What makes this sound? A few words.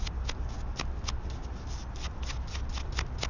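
coins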